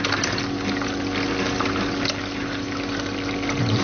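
An electric pump running steadily with a hum, forcing water into a home heating system, while trapped air is driven out through the boiler and its vent with a continuous hissing, crackling sputter of air and water.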